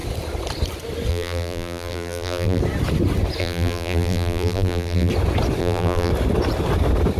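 Wind buffeting a smartphone's microphone while the holder walks, an uneven low rumble, with scattered short scuffs of footsteps on pavement.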